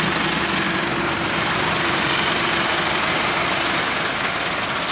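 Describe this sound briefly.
Massey Ferguson 385 tractor's four-cylinder diesel engine running steadily.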